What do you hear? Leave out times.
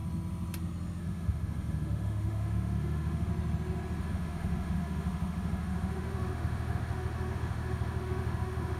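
Toyota 1JZ-GTE turbocharged inline-six idling in a drift car that is not yet tuned.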